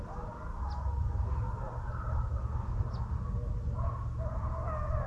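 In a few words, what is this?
hound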